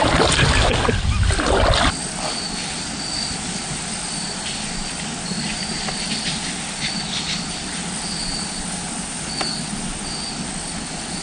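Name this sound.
canoe paddle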